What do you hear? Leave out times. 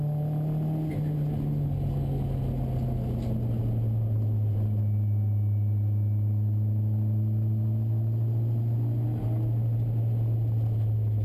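Race car's engine heard from inside the cabin, running steadily with its pitch sagging slowly.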